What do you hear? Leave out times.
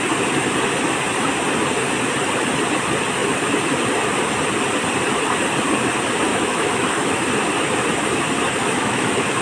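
Shallow rocky stream running over stones in small rapids: a steady, even rush of water.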